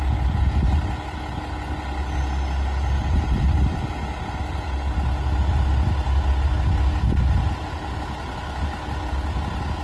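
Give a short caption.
Diesel engines of JR West KiHa 47 and KiHa 40 railcars idling at a standstill.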